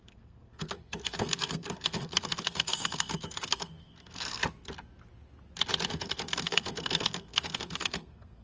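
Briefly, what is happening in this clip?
Typing on a 1949 Adler Favorit 2 thrust-action manual typewriter: fast runs of sharp keystrokes.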